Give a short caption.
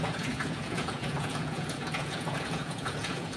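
Small dried prawns crackling and rustling as fingers pick through them on a plate: many faint, irregular ticks over a steady low hum.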